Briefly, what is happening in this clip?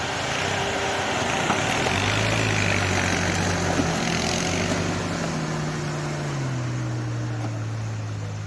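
Suzuki Vitara V6 engine pulling steadily under load as the 4x4 climbs through snow, with the hiss and crunch of tyres working in the snow.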